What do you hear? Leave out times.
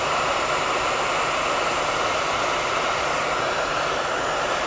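Heat gun running steadily, its fan blowing a constant rush of hot air to shrink clear heat-shrink tubing over a BNC connector's crimp.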